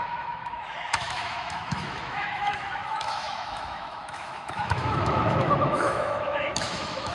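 A volleyball being hit and bouncing on a hard indoor court, a few sharp slaps with the clearest about a second in, echoing in a large sports hall, over players' voices.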